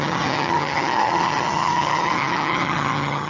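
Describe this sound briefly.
Ford F-150 pickup doing a burnout: the engine is held at high revs, its pitch wavering, while the spinning tires squeal on the pavement.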